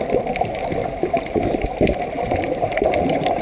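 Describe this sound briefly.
Muffled underwater sound of sea water moving and sloshing, heard through a submerged camera housing, with scattered clicks and crackles and a few louder knocks.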